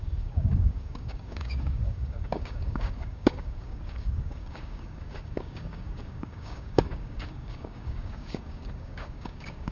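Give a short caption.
Tennis ball struck by rackets in a rally on a hard court.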